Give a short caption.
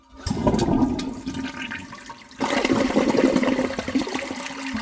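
Toilet flushing, recorded very close.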